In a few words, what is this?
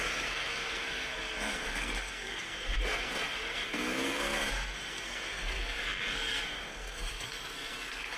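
dirt bike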